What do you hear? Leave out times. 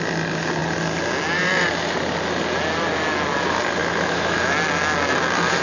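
Motorboat engine running steadily underway.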